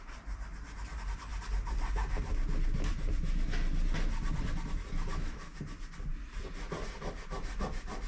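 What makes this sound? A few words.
fabric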